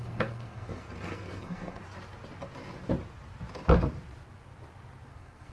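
Handling noise: a few soft knocks and light rubbing, the loudest a single thump about three and a half seconds in.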